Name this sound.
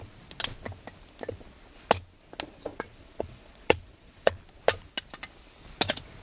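knocking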